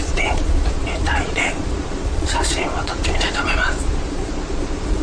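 A man whispering a few short phrases close to the microphone, stopping near the end, over a low steady rumble.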